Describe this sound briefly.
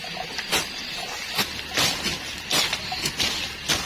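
A hand blade cutting through dry grass and weeds.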